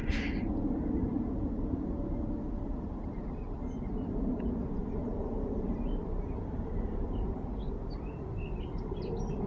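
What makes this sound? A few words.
swallow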